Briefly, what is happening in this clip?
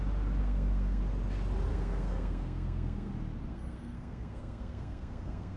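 Busy street traffic: engines running and vehicles passing.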